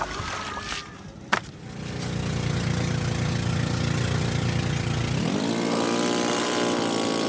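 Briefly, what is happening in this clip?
Engine of a bangka outrigger boat running under way.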